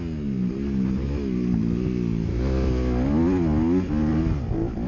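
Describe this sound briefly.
Motocross dirt bike engine revving hard under a rider on a dirt track. The pitch climbs and drops over and over as the rider accelerates, shifts and rolls off the throttle.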